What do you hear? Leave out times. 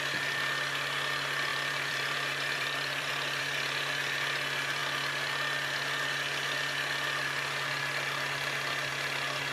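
Electric mixer motor running steadily while beating cake batter.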